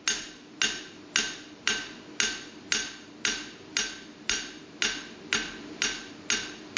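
Flat face of a cross-peen hammer striking red-hot flat steel bar on an anvil in even blows about two a second, each with a short bright ring. The bar's end is being spread and tapered into a fishtail.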